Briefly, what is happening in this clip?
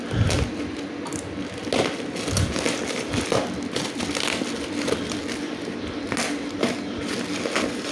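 Black plastic parcel wrapping being slit with a utility knife and torn open by hand, in irregular crinkling and crackling.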